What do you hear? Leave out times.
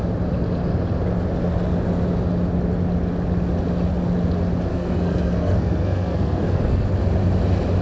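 Steady low drone of a boat engine, mixed with wind and water noise.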